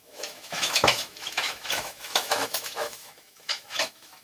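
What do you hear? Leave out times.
Parts of an old tube television being dismantled by hand: irregular clicking, clattering and short scrapes of metal and plastic pieces.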